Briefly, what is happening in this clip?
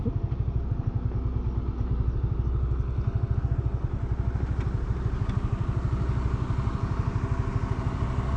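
Yamaha MT-15 motorcycle's single-cylinder engine running steadily under way.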